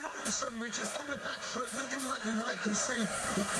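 A man's voice talking steadily, much quieter than the loud voice before and after: football match commentary playing in the background.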